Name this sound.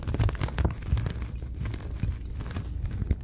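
gym chalk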